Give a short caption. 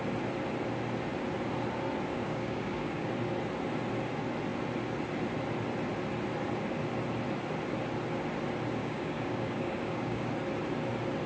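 Steady, loud drone of running ventilation machinery, with a few constant hum tones and no change in level.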